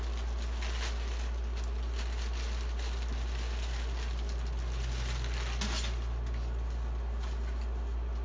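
Clear plastic wrapping rustling and crinkling in irregular bursts as a foam model-jet wing is pulled out of it, over a steady low hum that drops slightly near the end.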